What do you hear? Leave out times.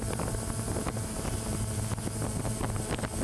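DJI Phantom quadcopter's motors and propellers humming steadily as heard by its onboard camera, with wind buffeting the microphone.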